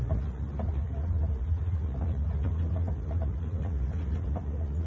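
Safari tour truck driving over a dirt track: a steady low engine rumble with scattered rattles and knocks from the rough ride.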